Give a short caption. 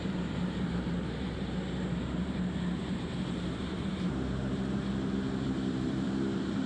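Steady engine noise from aircraft and ground vehicles on a flight line, with a strong low hum.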